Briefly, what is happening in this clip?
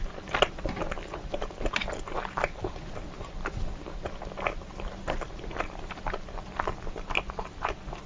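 Close-miked chewing of sauced stir-fried pork skin (dwaeji-kkeopdegi): a steady run of small, irregular mouth clicks and smacks as the chewy skin is worked between the teeth.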